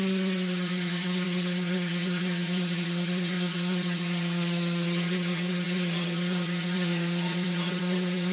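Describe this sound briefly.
Leopard LC250-30 4420kv brushless outrunner turning a 14x8 carbon propeller through a Reisenauer Micro 5:1 gearbox at full power on a thrust stand.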